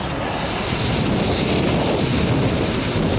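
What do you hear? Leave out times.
Fire hose spraying water onto a burned-out semi-truck cab: a steady rushing hiss over a low rumble, without letup.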